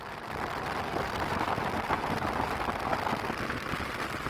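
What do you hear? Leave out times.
Freight train hauled by two diesel locomotives running past, its engines and wheels making a steady rumble that slowly fades as it pulls away.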